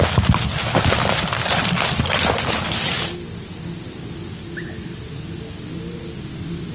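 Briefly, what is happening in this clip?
Footsteps crunching and rustling through dry leaf litter and twigs on a forest floor, a dense run of crackles and snaps.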